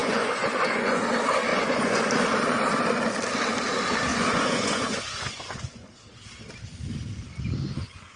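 Traxxas Hoss 3S brushless RC monster truck driving hard across gravel: a steady drivetrain and motor whine mixed with gravel spray from the tyres, dropping away suddenly about four and a half seconds in. A quieter low rumble follows near the end.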